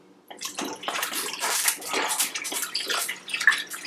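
Almond milk pouring from a plastic jug into a blender jar over ice, starting about half a second in as an uneven, splashing pour.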